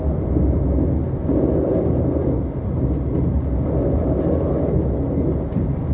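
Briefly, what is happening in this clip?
Passenger train running at speed, heard from inside the carriage: a steady low rumble of wheels on rails and running gear.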